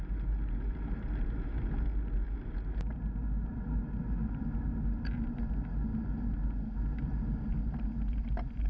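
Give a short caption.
Steady, loud low rumble of wind and road noise on the microphone of a camera riding on a bicycle, with a few sharp knocks scattered through it.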